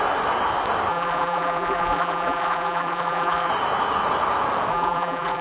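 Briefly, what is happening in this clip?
Steady rushing background noise, with a few faint, short high chirps now and then.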